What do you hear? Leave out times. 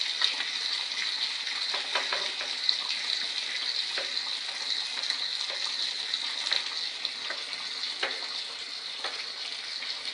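Small onions (shallots) with a dried red chilli and mustard seeds sizzling steadily in hot oil in a small tempering pan, with now and then a click or knock as a metal ladle stirs them against the pan.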